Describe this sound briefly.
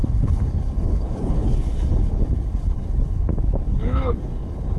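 Heavy wind buffeting the microphone.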